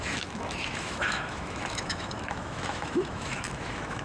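A few light, scattered clicks and knocks of hand tools on metal in a car's engine bay, over a faint steady background hiss.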